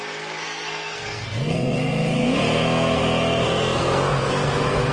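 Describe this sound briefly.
Classic Dodge Charger's V8 revving.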